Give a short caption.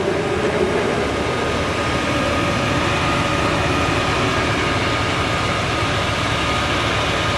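International 7500 crane truck's diesel engine running steadily, driving the hydraulics of its National telescopic crane as the boom is raised.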